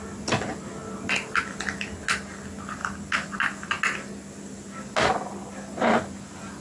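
Light, irregular clicks and taps of small makeup items being handled, with a louder knock about five seconds in and another about a second later.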